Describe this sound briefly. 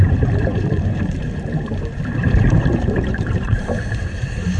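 Scuba diver breathing through a regulator underwater.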